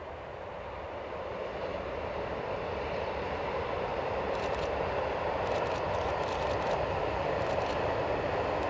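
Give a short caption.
Loaded freight train of Eaos open wagons, hauled by a Siemens Eurosprinter electric locomotive, passing at a distance.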